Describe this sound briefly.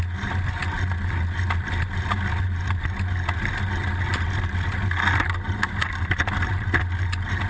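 Riding noise from a bicycle rolling along a paved road, picked up by a GoPro mounted on the bike: a loud, steady low rumble of wind buffeting and road vibration.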